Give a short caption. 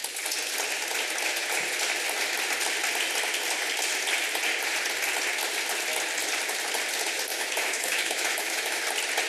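Audience applauding.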